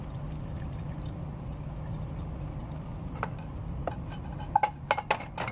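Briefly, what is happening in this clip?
Bacon frying in grease in a nonstick skillet, with a spatula clicking and knocking against the pan now and then.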